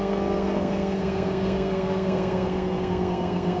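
Yamaha MT25's parallel-twin engine running at steady revs while the motorcycle rides along, a constant-pitched engine note over a low rush of wind. A voice starts just at the end.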